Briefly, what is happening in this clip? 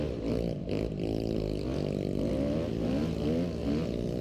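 A Honda CRF250's single-cylinder four-stroke engine revving up and down continuously as the bike is ridden hard over rough ground.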